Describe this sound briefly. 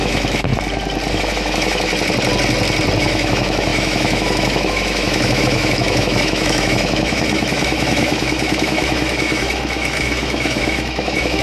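Household sewing machine running steadily, its needle stitching an embroidery fill through fabric stretched in a hoop.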